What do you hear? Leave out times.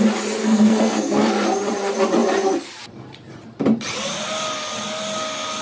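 Handheld electric belt sander sanding a wooden tabletop, starting abruptly, its motor and belt noise surging with each pass.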